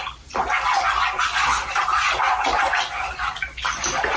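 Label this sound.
water stirring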